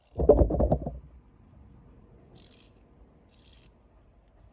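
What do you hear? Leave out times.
Hands handling a small metal camera head and turning its knurled metal ring.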